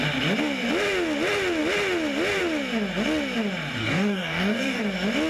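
Cross kart engine revving in quick throttle blips while the kart stands on the start grid, its pitch rising and falling about twice a second, then settling at a steady low note near the end.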